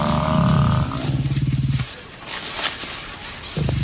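Lions growling low and rough as they wrestle a buffalo bull down. About two seconds of loud growling give way to a quieter spell, and the growling starts again loudly just before the end.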